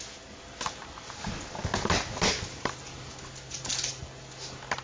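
Light handling sounds of shoelaces being crossed and pulled on a sneaker: scattered soft rustles and clicks, the sharpest few coming about two to three seconds in.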